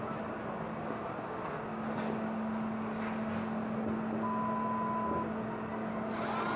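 Steady shop background noise with a low hum; about six seconds in, a cordless drill spins up with a rising whine as its bit is set against the sheet-metal patch panel.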